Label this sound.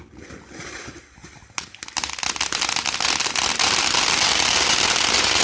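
firework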